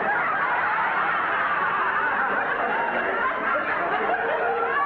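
Sitcom audience laughing: a long, steady laugh from many people at once.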